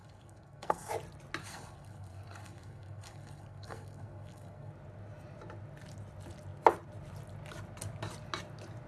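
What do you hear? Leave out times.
A wooden spatula stirring bok choy and mushrooms in a metal pot, with irregular sharp knocks of the spatula against the pot over a light sizzle.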